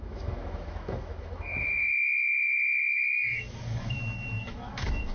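A train's door-closing warning buzzer gives one loud, steady high beep about two seconds long, then a shorter, fainter beep about a second later, over a low rumble of the train standing at the platform.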